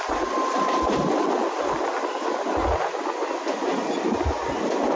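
Mumbai suburban local train running, heard from inside the coach: a steady rumble of wheels on the rails, with a low clack of rail joints every second or so.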